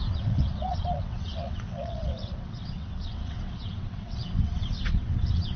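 A dove cooing a short phrase of four notes about a second in, the last note longer and falling, while small birds chirp repeatedly in the background over a low rumble.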